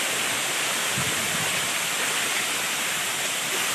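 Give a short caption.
Waterfall and water spilling over rocks: a steady, loud rush that does not let up. A few short low bumps break through it here and there.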